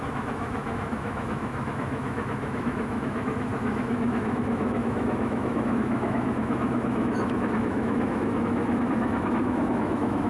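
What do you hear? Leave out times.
Exhaust beats of GWR Castle Class 5043, a four-cylinder 4-6-0 steam locomotive, working hard on the climb to the summit of Hatton Bank and heard from a distance as a rapid, even beat.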